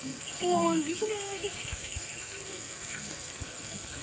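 Insects droning steadily at a high pitch, with brief low voices about half a second in and again near the end.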